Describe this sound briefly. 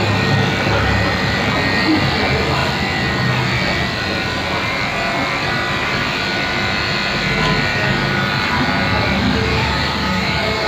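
Corded electric dog-grooming clippers buzzing steadily while shaving a shih tzu's coat.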